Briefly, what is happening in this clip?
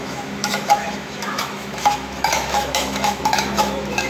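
Irregular metallic clinks, knocks and scrapes of a tin can against a glass blender jug as it is tipped and emptied into the jug, over a steady low hum.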